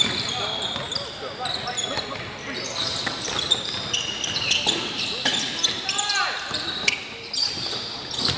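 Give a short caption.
Basketball game on a hardwood gym floor: the ball bouncing, sneakers squeaking in short high-pitched chirps, and players calling out, all echoing in a large gym.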